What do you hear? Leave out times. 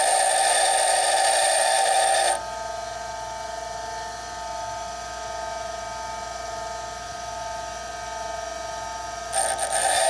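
Bench grinder running steadily while a twist drill bit's tip is ground against the wheel in three passes.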